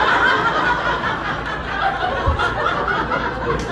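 Audience laughing together, many voices overlapping, easing off toward the end.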